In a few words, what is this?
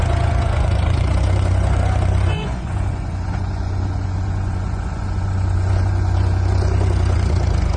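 tractor engine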